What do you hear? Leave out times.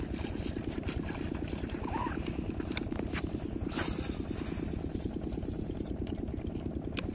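A small engine running steadily with a fast, even low pulse.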